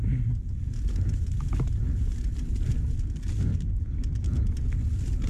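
Mountain bike ridden along a rough dirt singletrack: a steady low wind rumble on the microphone, with scattered rattles and clicks from the bike and its tyres over the bumpy ground.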